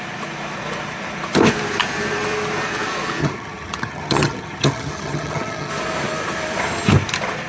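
Sharp clicks and knocks of a car's power window control switch and its small parts being handled and fitted back together while its contacts are cleaned. About six clicks sound over a steady low hum, the loudest about one and a half seconds in and another near the end.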